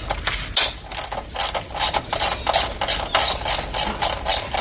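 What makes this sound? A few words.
ratchet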